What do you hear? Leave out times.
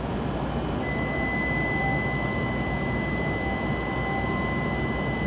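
Steady hum of a W7 series Shinkansen train standing at the platform with its on-board equipment running.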